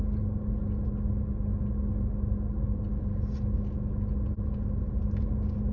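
Steady hum of a running car heard from inside the cabin, with a constant low rumble and an even drone, over a few faint crackles and chewing noises as a sandwich is handled and bitten.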